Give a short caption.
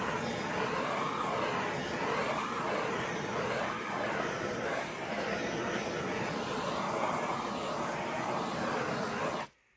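Handheld gas torch flame hissing steadily as it is swept over freshly poured epoxy to pop surface bubbles.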